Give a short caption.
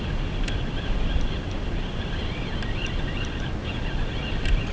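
Fishing reel being cranked steadily while a fish is played, a whirring, whining hum with a few sharp clicks from the rod and reel handling. Low wind rumble sits under it.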